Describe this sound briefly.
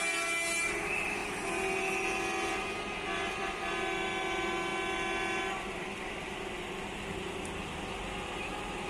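Horns of passing coaches held in long, steady blasts that overlap and change as different coaches go by, sounded as a protest.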